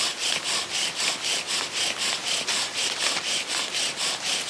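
Bow drill with a balsam fir spindle and hearth board, bowed with a paracord bow: a quick, even rhythm of rasping strokes of the spindle grinding in its notch. An ember has already formed, and the bowing goes on to keep it alive in the damp air.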